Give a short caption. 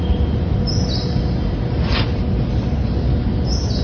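Steady low background rumble.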